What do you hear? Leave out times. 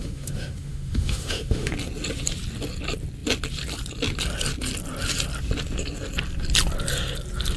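Close-miked eating.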